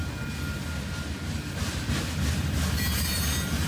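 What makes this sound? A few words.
freight train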